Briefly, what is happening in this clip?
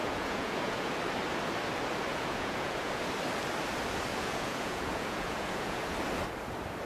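Steady rush of a fast, rocky mountain river.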